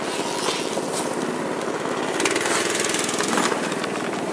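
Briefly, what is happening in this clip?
The small engine of a motorised tow dog (a compact tracked snow tractor) running steadily under load as it hauls through deep snow. A few sharp knocks and swishes cut in as snow-laden branches strike the machine and rider.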